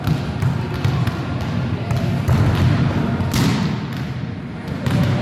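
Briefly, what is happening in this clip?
Volleyballs being struck and bouncing on a sports-hall floor: a run of sharp thuds echoing in the large hall.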